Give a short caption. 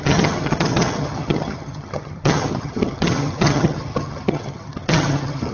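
Fireworks display.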